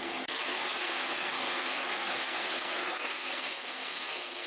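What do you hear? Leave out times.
Stir-fried pork and vegetables in gochujang sauce sizzling in a pan while a silicone spatula stirs them.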